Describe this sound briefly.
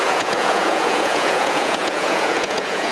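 Live-steam Shay geared locomotive, a ride-on scale model, running along the track with its exhaust chuffing and its wheels clacking over the rails.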